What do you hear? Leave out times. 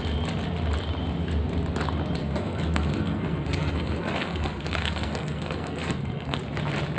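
Plastic courier mailer bag being cut open with scissors and pulled apart by hand.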